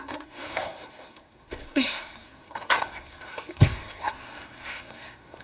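Two small portable space heaters being handled and turned around by hand on a rug: scattered rubbing and scraping against their cabinets, with one sharp knock about three and a half seconds in as a heater is set down or bumped.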